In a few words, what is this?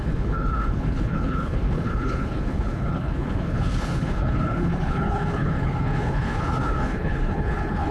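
reversing alarm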